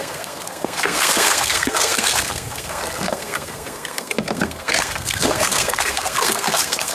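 A hooked small halibut thrashing at the water's surface beside the boat, its body and tail splashing the water in repeated bursts.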